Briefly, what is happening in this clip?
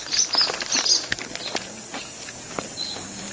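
A steady, high insect drone, with scattered footsteps on a paved path.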